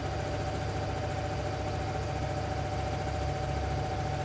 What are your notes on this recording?
Outside the factory, Zoom H4n +Rode NT4